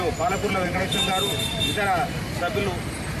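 A man speaking into a handheld microphone, with street traffic noise behind.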